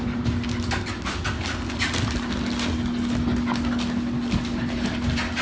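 Seven-week-old Great Pyrenees puppies scampering about on a tile floor, their claws clicking irregularly many times a second.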